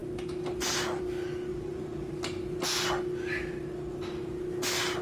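A man's forceful exhalations while doing close-grip incline push-ups against a bench back: a sharp breath out about every two seconds, one with each rep. A steady hum runs underneath.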